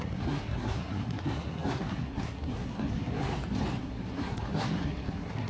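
Loaded freight train flatcars rolling past: a steady low rumble with repeated clacks as the wheels cross rail joints, a few times a second.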